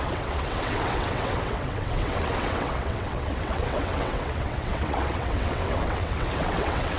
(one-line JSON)
{"title": "沙港東漁港, Huxi Township - Sound of the waves", "date": "2014-10-22 07:59:00", "description": "At the beach, Sound of the waves\nZoom H2n MS+XY", "latitude": "23.61", "longitude": "119.62", "altitude": "4", "timezone": "Asia/Taipei"}